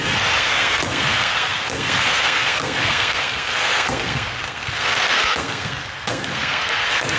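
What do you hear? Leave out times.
Aerial firework shells bursting in quick succession at a fireworks display.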